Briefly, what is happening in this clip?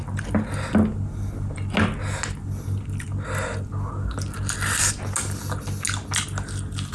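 Close-miked wet chewing and lip-smacking from eating mutton curry and rice by hand, with many short, sharp smacks and clicks, over a steady low hum.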